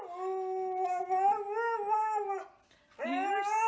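Husky howling: one long howl that drops in pitch at the start and ends about two and a half seconds in, then a second howl beginning about three seconds in.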